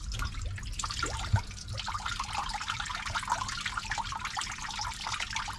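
Coolant water trickling and dripping out of a Perkins Prima M50 marine diesel's engine block with the water-pump hoses loosened, as the cooling circuit drains during water-pump removal. The trickle becomes steady about half a second in.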